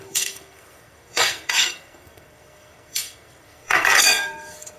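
Metal spoon clinking against a metal hand potato ricer as boiled potato cubes are scooped into its basket: several separate clinks and taps, the loudest cluster about four seconds in, with a brief ringing after it.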